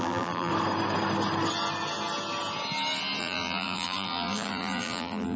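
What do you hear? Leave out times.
Abrasive chop saw cutting steel tubing.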